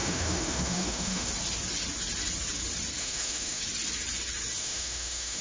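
Steady hiss from an aluminium stovetop pressure cooker heating on a gas burner.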